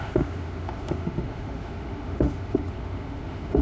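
Hands handling a cardboard product box, trying to get its snug-fitting lid off: a few short taps and knocks of fingers and box against each other over a quiet background.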